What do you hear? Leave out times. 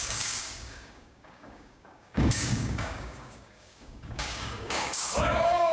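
Longsword fencing bout in an echoing hall: footwork and thuds on a wooden floor, with several sharp sword strikes spread through.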